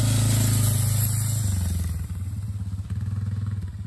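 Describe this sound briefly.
Quad bike engine running as it drives by over rough grass, swelling louder each time it comes close, with the sound jumping abruptly a few times.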